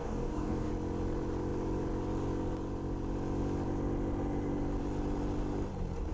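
SYM Bonus 110 underbone motorcycle's single-cylinder four-stroke engine running steadily under way, heard from the rider's seat. About six seconds in, its note drops suddenly to a lower pitch.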